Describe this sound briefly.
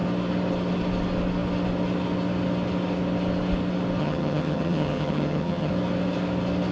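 Steady machine hum with one strong low tone and fainter higher tones above it, unchanging in pitch and level.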